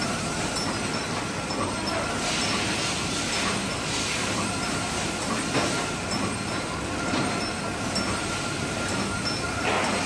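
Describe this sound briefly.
Muffin flow-wrapping machine and its conveyor running: a steady mechanical clatter under a constant high whine, with short hissy surges a few times.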